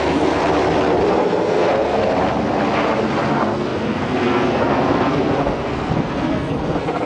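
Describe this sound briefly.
An aircraft flying low overhead.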